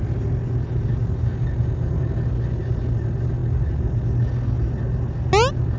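Steady low background hum. About five seconds in, one short, sharp rising squeal cuts through it and is the loudest sound.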